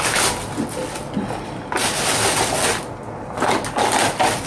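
Thin plastic shopping bag rustling and crinkling as groceries are pulled out of it, with a few sharper crackles about four seconds in.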